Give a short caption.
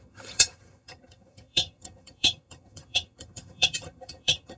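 Small metal fittings being handled and worked under a ceramic washbasin.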